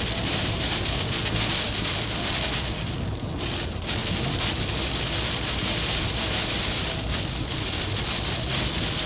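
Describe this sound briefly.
Heavy rain hitting a moving car's roof and windscreen, heard inside the cabin as a loud, steady hiss over the car's road noise.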